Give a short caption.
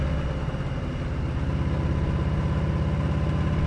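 2020 Harley-Davidson Sport Glide's Milwaukee-Eight 107 V-twin running through a Dr. Jekill & Mr. Hyde aftermarket exhaust while under way.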